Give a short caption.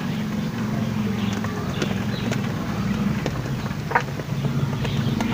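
Domestic pigeons courting and mating.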